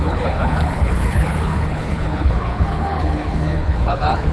Bali Dist., New Taipei City, Taiwan - Under the bridge
Under the bridge, singing
Sony PCM D50